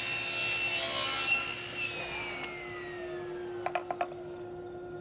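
Table saw crosscutting a plywood panel on a crosscut sled: the blade cuts through for about the first two seconds, then the saw keeps running with a steady hum and a whine that falls in pitch. A few light knocks come near four seconds in.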